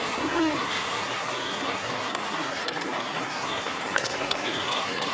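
Steady outdoor background noise with a few faint, short high chirps, and a light click about four seconds in.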